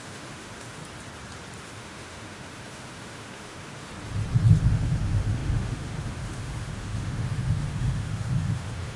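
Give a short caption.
Steady rain with a few scattered drop ticks.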